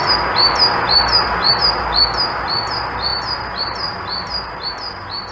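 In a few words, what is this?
songbird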